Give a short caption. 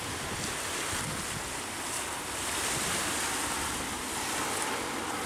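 Wind buffeting the microphone over a steady rushing noise.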